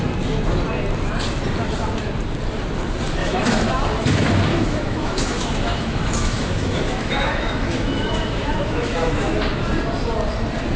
ticket machines been used in heavy traffic in the early afternoon, a walk thru to the subway platform
cityscapes international: socail ambiences and topographic field recordings